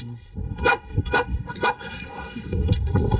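Car horn of a GMC SUV tooting three short times, about half a second apart, right after a countdown. A steady rushing noise follows near the end.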